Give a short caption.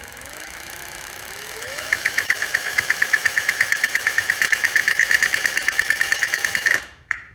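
Distributor shaft spun by an electric drill, the motor rising in pitch as it speeds up.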